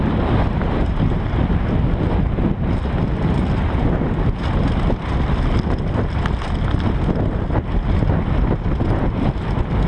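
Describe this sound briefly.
Wind buffeting the onboard GoPro Hero 3 Black's microphone on a fast downhill mountain-bike run, a loud continuous rumble, with the Bergamont Big Air downhill bike's tyres and frame rattling and knocking over loose rocks and gravel.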